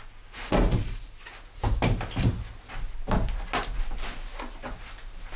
Sound effects > Objects / House appliances
People interaction noise - 3
NT5, objects, noise, noises, presence, Interaction-noise, stuff, person, room, XY, indoor, Rode, Tascam, FR-AV2, solo-crowd